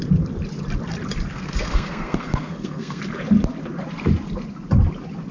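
Small waves lapping and trickling against a boat's hull, with a few soft low slaps and a couple of sharp knocks.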